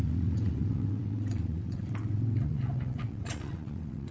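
A few light, irregular metal clicks and clinks from a socket on an extension bar working a motorcycle frame slider's mounting bolt, over a steady low hum.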